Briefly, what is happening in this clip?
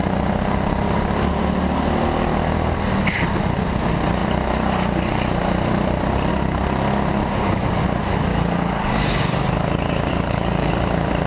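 Go-kart engine running steadily, heard from on board the kart, with a few brief tyre squeals through the corners.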